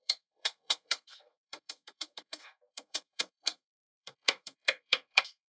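Small magnetic balls clicking sharply as they snap together onto a block of magnetic balls, in quick irregular runs of clicks with a short pause about two-thirds of the way through.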